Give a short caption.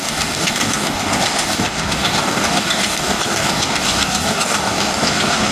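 Passenger express train passing at speed, its coach wheels clattering over the rail joints in a steady clickety-clack rumble.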